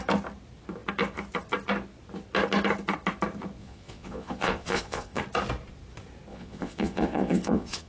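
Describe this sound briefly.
Small plastic Littlest Pet Shop figurines being tapped and hopped along a hard tabletop by hand, a run of light knocks in quick clusters of several taps each, with short pauses between.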